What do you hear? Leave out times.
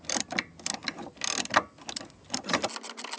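Hand ratchet wrench clicking in quick runs as fasteners are turned.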